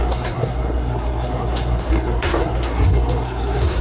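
Eating sounds at a table: scattered soft clicks and mouth noises of people chewing and handling rice and food with their fingers, the sharpest click about two and a half seconds in, over a faint steady low hum.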